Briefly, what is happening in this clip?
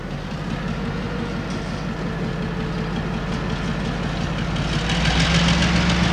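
A diesel locomotive's engine runs and grows louder as it hauls loaded lumber cars over a grade crossing.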